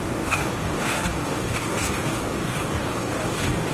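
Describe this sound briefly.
Hand-cranked coil winding machine being turned while copper wire is wound onto a plastic coil former, winding new coils for a generator rewind. Scattered light clicks and scratchy rubbing sound over a steady hiss.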